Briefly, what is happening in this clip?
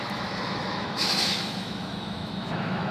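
Heavy military vehicle diesel engines running steadily.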